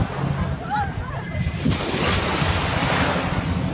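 Shallow sea water washing and lapping at the shore, with steady wind noise on the microphone and a couple of low bumps.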